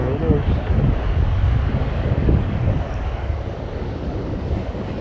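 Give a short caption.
Wind buffeting the microphone over the steady wash of small waves breaking onto a sandy beach.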